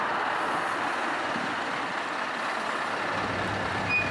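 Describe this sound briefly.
Scania R560 truck's 16-litre V8 diesel pulling away and accelerating under load with a tipper trailer, its deep engine note dropping and picking up again at several gear changes. A thin high whistle glides down and later rises with the revs, and air hisses from the brakes.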